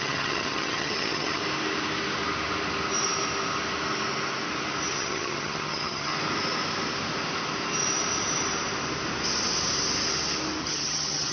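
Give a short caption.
Steady running noise of PVC pipe extrusion line machinery: a constant mechanical hum with a few steady tones under a broad hiss.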